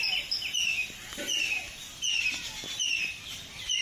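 A small bird calling, repeating a short falling chirp about every three-quarters of a second.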